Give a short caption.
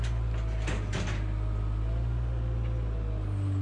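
Weidemann compact wheel loader's diesel engine running under load, its pitch rising and falling as the boom works. There are several sharp knocks and clanks.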